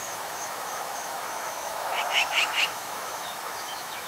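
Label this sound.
animal trill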